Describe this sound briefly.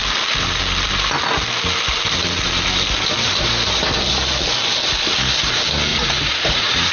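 Spaghetti, chicken and sauce sizzling in a hot steel wok while a metal ladle stirs and tosses it, with frequent clinks and scrapes of the ladle against the wok. The sauce is cooking down and thickening.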